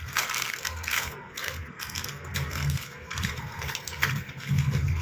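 Clear plastic jewellery packets crinkling and rustling as they are handled, with irregular crackles.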